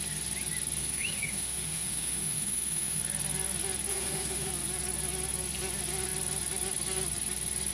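A flying insect buzzing close by for about four seconds in the middle, its pitch wavering, over a steady high-pitched hiss.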